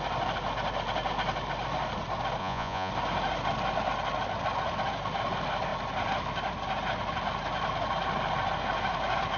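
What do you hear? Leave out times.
Farm tractor engine running steadily while driving a trailed Özyeşilyurt solid-manure spreader, its rear beaters throwing manure out. A steady high whine runs through it.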